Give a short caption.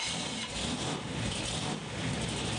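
Loud car noise with skidding tyres, starting suddenly.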